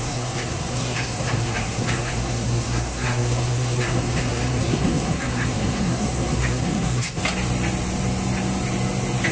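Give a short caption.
Steady machinery hum with scattered hollow knocks of sengon logs being unloaded and striking one another.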